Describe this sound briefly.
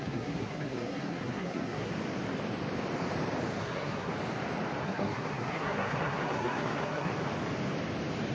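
Pacific Ocean surf breaking and washing over a pebble beach: a steady, continuous rush of water.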